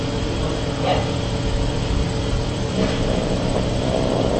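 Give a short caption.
Steady low electrical hum and room rumble.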